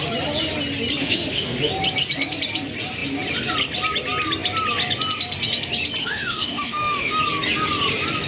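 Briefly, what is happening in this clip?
A dense, continuous chorus of caged canaries chirping and twittering together.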